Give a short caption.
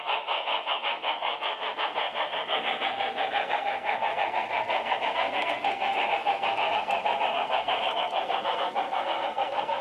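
Model Union Pacific Challenger steam locomotive chuffing.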